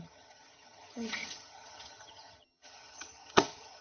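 A single sharp knock or chop about three and a half seconds in, against quiet outdoor background, with a brief falling voice sound about a second in.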